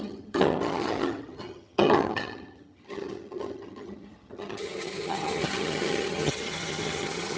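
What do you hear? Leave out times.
Steel box-section tubes and bar knocking and clattering against each other and the workbench as they are handled and fitted. Between the knocks come stretches of steady hiss.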